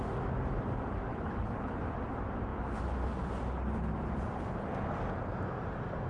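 Steady outdoor background noise: an even hiss over a low rumble, with no single event standing out.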